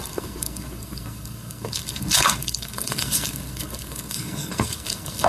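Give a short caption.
A spoon clinking and scraping in a small saucepan as cooked rice is stirred into ramen broth, with wet mixing sounds and irregular sharp knocks.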